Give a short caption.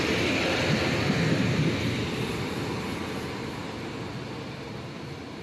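Class 150 diesel multiple unit running past at close range.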